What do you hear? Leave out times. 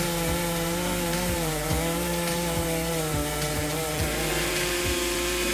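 Large two-stroke chainsaw running at full revs while cutting into a tree trunk.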